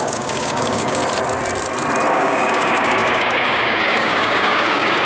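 Six Kawasaki T-4 jet trainers passing overhead in formation, their twin turbofan engines making a loud, continuous jet roar that swells and rises in pitch about two seconds in.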